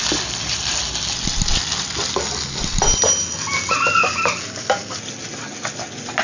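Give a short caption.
Minced chicken frying and sizzling in oil in a non-stick kadai, stirred and scraped with a wooden spatula, with occasional knocks of the spatula on the pan.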